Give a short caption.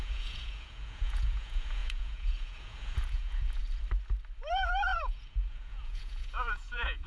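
Mountain bike descending a dirt trail.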